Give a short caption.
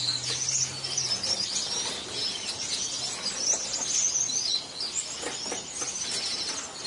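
Gouldian finches chirping and calling continuously, many quick high calls overlapping.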